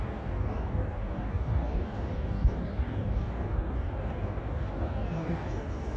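Outdoor background noise with a low, uneven rumble and faint scattered bird chirps; a single short knock about two and a half seconds in.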